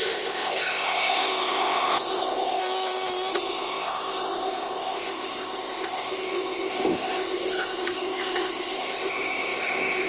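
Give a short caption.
A small petrol power-tool engine, of the kind used for cutting grass and brush, runs steadily at high speed with small wobbles in pitch.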